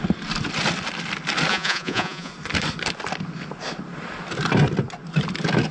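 Irregular rustling and crinkling close to the microphone: a man's jacket brushing and shifting right by the camera as he leans over the snowmobile, with a louder crackle about five seconds in.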